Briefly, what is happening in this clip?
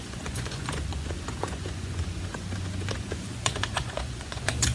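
Continuous typing on an Ajazz DKS100 quiet keyboard.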